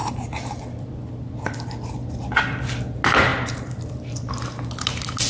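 Knife cutting a raw rabbit carcass on a plastic cutting board, then the carcass being worked apart by hand: quiet wet cutting and handling with a handful of sharp clicks and cracks, the loudest a little past three seconds in.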